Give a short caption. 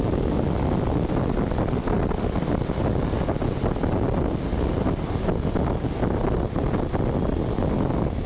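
Sport motorcycle at high speed: a steady roar of wind over the rider's microphone, with the engine running underneath.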